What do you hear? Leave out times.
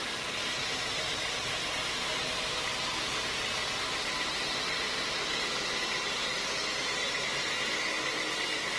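Home-built band sawmill running, its blade cutting lengthwise through a large log: a steady machine drone with a constant high whine and the hiss of the cut.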